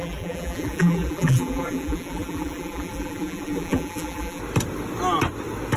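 A metal bucket being worked onto a go-kart tire as a makeshift drift sleeve: sharp knocks, a couple early on and then a run of them about every half second to a second in the second half, over a steady hum.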